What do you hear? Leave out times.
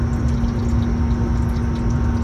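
Rainwater running and dripping as a thunderstorm ends, with scattered small drips, over a steady low hum.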